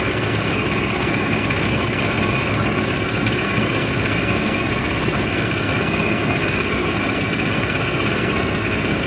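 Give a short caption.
An engine running steadily with a constant, unchanging drone: the sand barge's unloading machinery at work.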